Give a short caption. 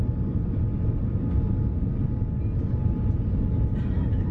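Airliner cabin noise: a steady low rumble of engines and airflow.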